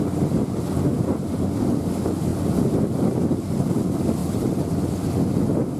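Passenger ferry underway, a steady low rumble of its engines under wind buffeting the microphone on the open deck.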